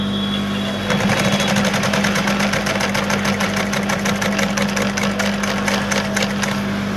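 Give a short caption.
Juki sewing machine running.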